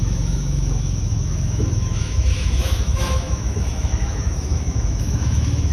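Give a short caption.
Steady, high-pitched drone of insects, one unbroken tone.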